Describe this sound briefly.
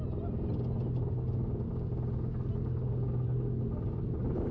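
A steady motor hum holding one pitch, with faint voices in the background.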